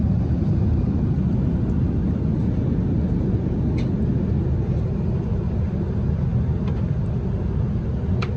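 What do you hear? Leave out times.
Steady low rumble of an Airbus A380's economy cabin in flight: airflow and engine noise, unchanging in level.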